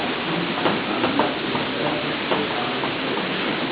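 Small porcelain teaware clicking lightly against itself and the tea tray as it is handled: a run of short, irregular clinks over a faint room murmur.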